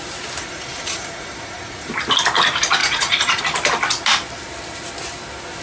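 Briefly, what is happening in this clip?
Small painting tools being handled.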